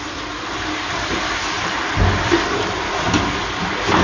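Fresh molokhia (jute mallow) leaves sizzling in a hot stainless steel pot as they are stirred with a wooden spoon, giving a steady hiss with soft thumps, and a sharp knock of the spoon against the pot near the end.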